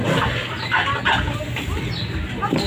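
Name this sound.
rooster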